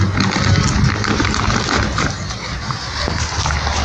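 Plastic bag of small decorative pebbles crinkling and rustling as it is torn open and handled, with many light scattered clicks and one sharper click near the end.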